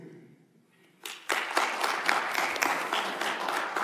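Audience applauding in a large hall, starting about a second in.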